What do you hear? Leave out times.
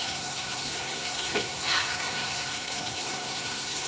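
Top-loading washing machine filling with water: a steady rush of running water, with a few scattered clicks and knocks.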